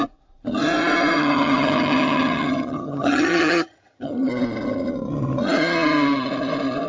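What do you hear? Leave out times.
Wild boar calling.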